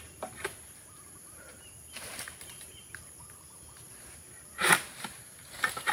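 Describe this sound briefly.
Long pruning pole working among oil palm fronds: scattered light knocks and scrapes.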